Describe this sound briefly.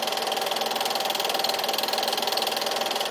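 8mm film projector running: a steady mechanical whir of its motor and film transport.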